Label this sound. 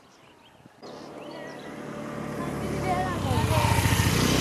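vehicle engine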